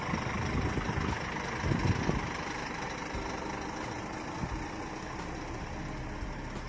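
Scania G410 prime mover's 13-litre turbodiesel running as the truck pulls away and drives off. The low rumble swells about one and a half seconds in, then slowly eases as the truck moves away.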